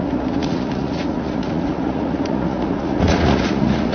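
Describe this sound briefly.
Car driving, heard from inside the cabin: steady engine hum and road noise.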